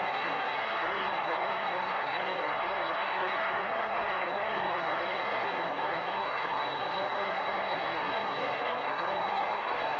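Boeing 747-400 freighter's four jet engines running at taxi power as the jet turns onto the runway: a steady, loud rushing noise with a high whine held throughout.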